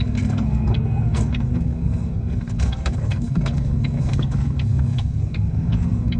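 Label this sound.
car interior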